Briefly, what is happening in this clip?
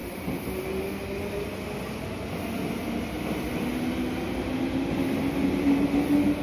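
Meitetsu 6500 series electric train pulling away and gathering speed.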